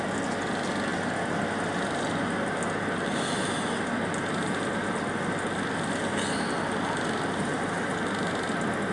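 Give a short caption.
Steady rumble and hiss of a passenger train, heard from its open coach door, with no wheel-clack rhythm.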